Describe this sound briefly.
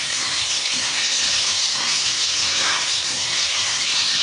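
Cumin seeds sizzling steadily in hot oil on a tawa griddle, stirred and scraped around with a spatula. The seeds are being fried to a light brown to bring out their flavour.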